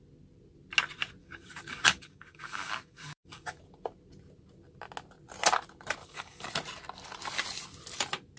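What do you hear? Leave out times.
Unboxing handling noise: cardboard packaging and small plastic camera accessories are picked up, slid and set down.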